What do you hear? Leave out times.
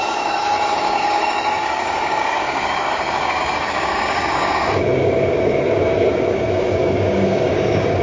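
Radio-controlled model trucks running with a steady mechanical hum that changes at two cuts.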